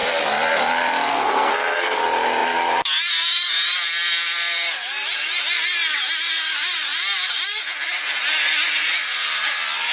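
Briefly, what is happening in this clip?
Two-stroke gas string trimmer (weed eater) being pull-started on full choke after priming: a series of quick starter-cord pulls.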